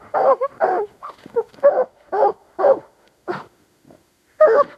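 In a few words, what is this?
dog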